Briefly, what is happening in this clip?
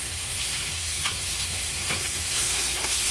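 Beef and broccoli sizzling in a frying pan while a wooden spatula stirs and scrapes through them.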